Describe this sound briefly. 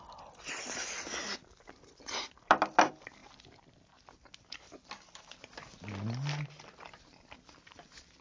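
Close-miked mouth sounds of someone eating raw salmon sashimi: soft chewing clicks and lip smacks throughout.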